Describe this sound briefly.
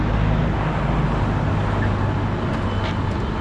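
Road traffic.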